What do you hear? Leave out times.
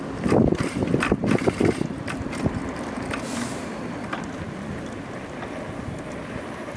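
Wind buffeting the microphone of a moving electric bike, over a steady rush of road noise.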